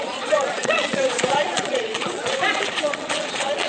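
Several netball players' voices calling and shouting across an outdoor court, overlapping and unintelligible, with a few sharp knocks, the loudest near the end.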